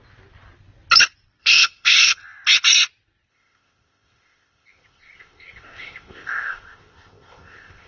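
Black francolin calling: a loud phrase of five short notes about a second in, after which the sound cuts off completely for about two seconds before fainter scattered sounds return.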